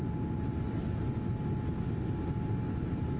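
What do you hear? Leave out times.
Steady cabin noise inside a Boeing 787-9 airliner: an even, low rush of engine and airflow noise with a faint, steady whine-like tone riding above it, unchanging throughout.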